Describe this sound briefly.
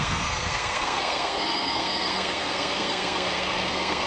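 Battery-powered electric chainsaw running as it cuts into a tree trunk: a steady high motor whine with the chain rasping through the wood.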